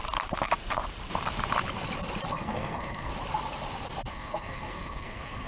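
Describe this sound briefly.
Underwater sound on a scuba dive.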